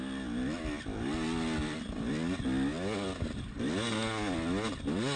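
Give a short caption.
KTM 300 EXC's single-cylinder two-stroke engine revving hard as the bike is ridden, its note rising and falling over and over as the rider opens and shuts the throttle, heard close up from the rider's chest.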